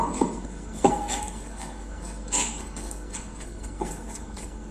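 Light knocks and clicks of kitchen utensils being handled, about five scattered hits. The loudest come just after the start and about a second in, with another about two and a half seconds in.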